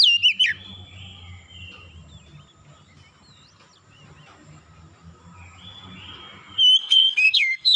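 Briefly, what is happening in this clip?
Oriental magpie-robin singing.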